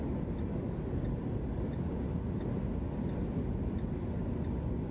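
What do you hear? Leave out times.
Steady car road noise from inside the cabin at motorway speed: engine and tyre rumble that holds even throughout.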